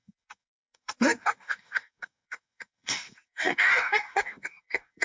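Laughter in short, choppy bursts, growing fuller and more continuous about three seconds in.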